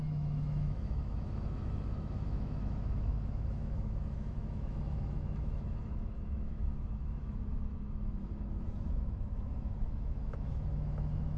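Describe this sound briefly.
Garbage truck's diesel engine and drivetrain heard from inside the cab while driving slowly, the engine note rising and falling several times.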